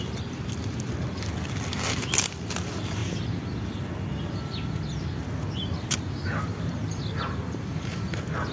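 Broccoli plant's leaves rustling as the head is grabbed, loudest for about two seconds near the start, then a few sharp clicks and snips of scissors cutting through the stem.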